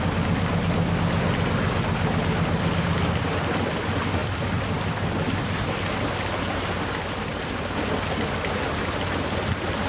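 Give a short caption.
Steady rush of water in a canal lock.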